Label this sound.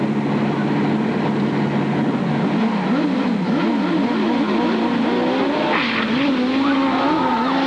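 motorcycle engine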